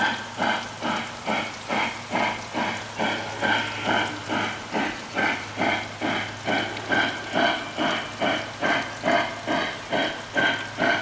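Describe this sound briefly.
Steam chuffing from the onboard sound system of a Lionel Legacy O scale Pennsylvania J1a 2-10-4 model locomotive running along its track.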